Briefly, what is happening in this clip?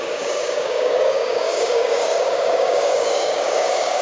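Taipei Metro C381 train pulling out of the station. Its traction motors whine in several tones that rise steadily in pitch as it accelerates, with rail and wheel noise.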